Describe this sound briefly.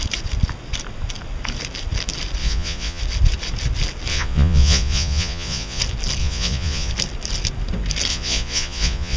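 A paint roller working resin into fiberglass cloth in repeated back-and-forth strokes, giving clusters of high crackling and rasping with each pass.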